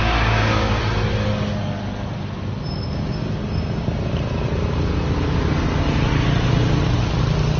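Low drone of a motor vehicle engine, swelling about half a second in and again around six and a half seconds in, as vehicles pass.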